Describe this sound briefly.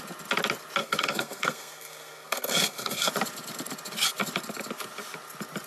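Small glass measuring cup pressing graham cracker crumbs into a glass pie dish.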